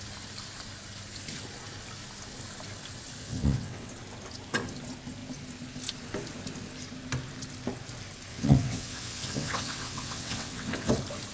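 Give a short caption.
Kitchen work at the stove and sink.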